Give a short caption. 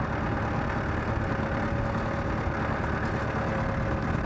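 Tractor engine running steadily while it pulls a moldboard plough through dry soil, heard close up from on the tractor, with a constant tone held over the engine note.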